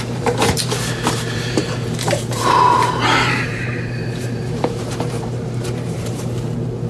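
Gloved hands handling a cardboard box and its foam insert: light rustling and scattered small clicks, with a brief louder rub about two and a half seconds in. A steady low electrical hum runs underneath.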